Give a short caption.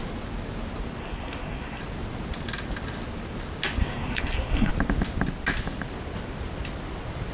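Knife paring a wooden bass bar while it is fitted to a double bass top: irregular short scraping strokes and light ticks.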